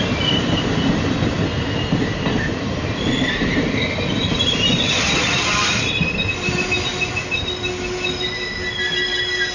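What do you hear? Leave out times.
Passenger train coaches rolling past on the rails with a steady rumble of wheels and track.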